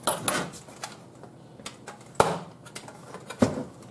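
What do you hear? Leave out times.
Hard plastic DVD-player parts and small hand tools being handled and set down on a cutting mat: scattered clicks, taps and light scrapes.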